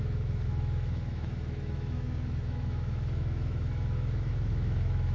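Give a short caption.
Small motorboat's engine running steadily under way, heard from on board as a low, even hum.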